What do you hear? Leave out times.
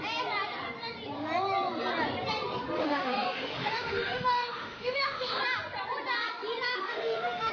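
Many children's voices talking and shouting over one another at play, a continuous babble.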